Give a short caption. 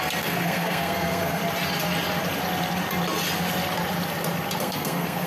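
Metal ladle scraping and clinking against a hammered aluminium pot as thick meat curry is scooped out and served into a ceramic bowl.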